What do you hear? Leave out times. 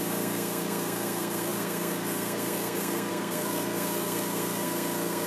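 Airbrush spraying in short hissing bursts as the trigger is pressed and released, with one longer pause.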